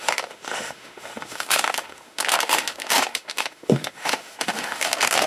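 Plastic snack bag of ramen crackers being gripped and pulled open by hand, crinkling irregularly, busier from about two and a half seconds in, with one sharper crack near the middle.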